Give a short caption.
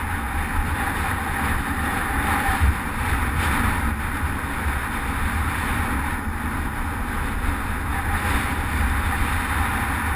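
Steady wind rushing over a handlebar-mounted GoPro HD Hero2's microphone, over a low rumble of tyres and road vibration as the bicycle is ridden along the road.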